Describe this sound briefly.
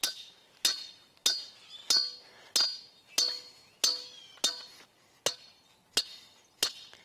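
Heavy hammer striking the top of a steel fence post to drive it into the ground.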